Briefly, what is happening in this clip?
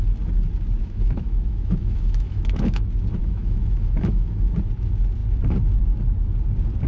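Ford EcoSport driving in the rain: a steady low road and engine rumble, with scattered sharp ticks of raindrops striking the car.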